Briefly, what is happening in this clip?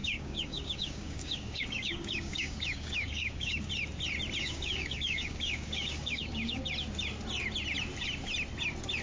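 Ducklings peeping continuously: a rapid, overlapping stream of short high-pitched peeps from several birds at once.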